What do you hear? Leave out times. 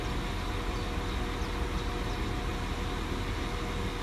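Northern Class 195 diesel multiple unit standing at the platform with its engines idling, a steady hum with a few held tones.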